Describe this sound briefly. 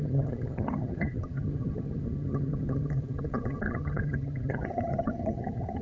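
River water heard underwater through a submerged camera.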